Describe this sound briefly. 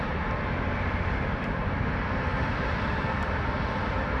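Steady low rumble and hiss of outdoor harbour background noise, with no distinct events.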